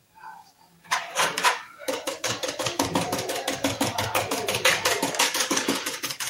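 Paintbrush dabbing paint onto a polystyrene foam sheet: faint, rapid tapping that starts about half a second in and goes on quickly and evenly.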